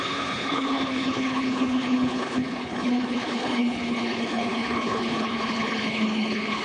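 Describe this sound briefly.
An RRX Siemens Desiro HC (class 462) double-deck electric multiple unit running past, its wheels and running gear rumbling on the rails. Electric traction motors whine in several tones that sink slowly in pitch.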